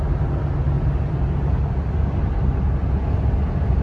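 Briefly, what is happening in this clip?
Steady in-cabin drone of a 2004 Toyota Tacoma PreRunner's 2.7-litre four-cylinder engine cruising at about 60 mph, near 2,000 rpm, with road and tyre noise.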